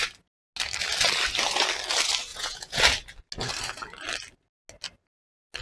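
Small plastic bags of diamond painting drills crinkling and rustling as a strand of them is handled. The rustling is steady at first, then turns into a few short crinkles near the end.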